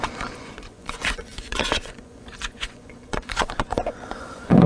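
Small box being handled and opened: scratchy rustling and light clicks, then a single loud thud near the end.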